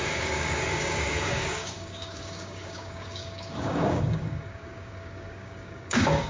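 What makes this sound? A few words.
CNC mill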